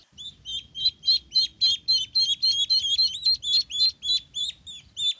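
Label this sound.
birds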